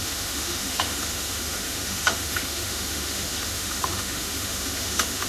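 Discs of khasta pori dough (flour and semolina) deep-frying in hot oil in a pan: a steady sizzle with a few brief clicks.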